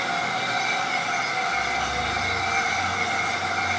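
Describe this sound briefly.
Container freight train passing close by.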